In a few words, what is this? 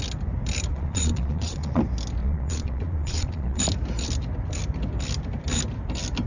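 ratchet wrench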